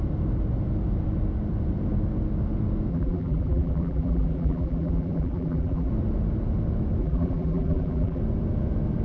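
Cabin sound of a Toyota Corolla's 1.6 Valvematic four-cylinder engine held at about 6,000 rpm near 190 km/h, a steady drone mixed with heavy wind and tyre noise. The pitch stays the same throughout.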